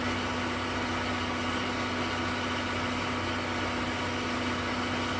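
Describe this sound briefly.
The underfloor DMF15HZ-G diesel generator engine of a JNR 14-series Suhafu 14 passenger car running steadily at constant speed, making the train's service power for air-conditioning and lighting. It gives an even, loud drone with a strong steady hum and no change in pitch.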